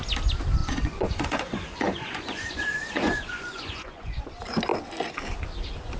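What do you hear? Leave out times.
Chickens clucking.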